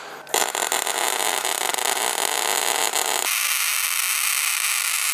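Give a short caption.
Gasless flux-cored arc welding on thin stainless steel plate with stainless flux-cored wire and the torch on negative polarity: the arc crackles and sputters as spatter flies.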